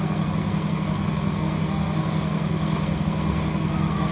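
Small axial cooling fan running with a steady, even hum, switched on through the programmable timer.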